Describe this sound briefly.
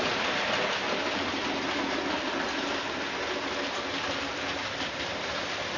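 Model railway trains running on the layout's track.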